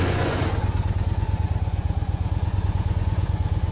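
2010 Victory Vision's V-twin engine running as the touring motorcycle rolls up close, with a rush of tyre and wind noise in the first second. The engine then settles into a steady low rumble with fast, even pulses as the bike sits idling.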